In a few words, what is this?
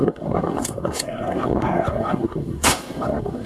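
shotgun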